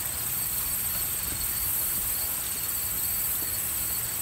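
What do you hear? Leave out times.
Steady, high-pitched insect chorus buzzing over the outdoor air.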